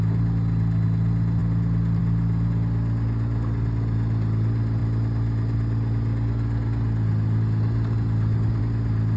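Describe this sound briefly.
HAIHONG CTX8010 mini excavator's engine running with a steady low drone while the machine works its arm and bucket.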